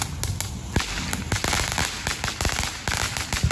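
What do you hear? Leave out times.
Ground fountain fireworks spraying sparks with dense, rapid crackling.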